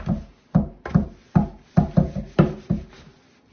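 Hands patting a sheet of paper pressed down onto paint-covered bubble wrap on a table: a quick run of dull thumps that stops about two and a half seconds in.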